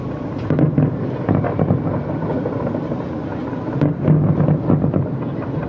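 Distant aerial fireworks bursting: a continuous low rumble of overlapping booms, with sharper bangs about half a second in and about three and a half seconds in.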